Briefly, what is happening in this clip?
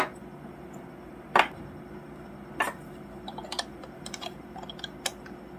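Hard plastic clicks and taps of a charger adapter and its plug being handled.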